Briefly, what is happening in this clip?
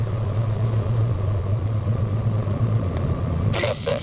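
Low, steady rumble of an approaching diesel freight train's locomotives, not yet close.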